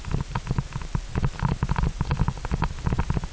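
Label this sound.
handling noise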